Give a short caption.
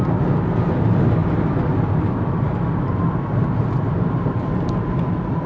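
TU-2S Dragon Lady's jet engine on its takeoff roll, heard from a chase car following it down the runway. A steady low rumble runs under a high whine that slowly falls in pitch and fades as the aircraft pulls away.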